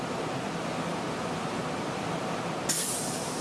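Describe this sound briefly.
3000-series electric commuter train running on the line, heard from the driving cab: a steady rumble of wheels on rail with a low drone underneath.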